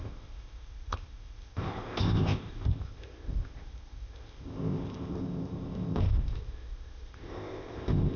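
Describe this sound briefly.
Blind-corner pull-out organizer in a kitchen base cabinet being slid in and out: chrome wire baskets rattling along their metal runners, with knocks and clunks as the unit stops.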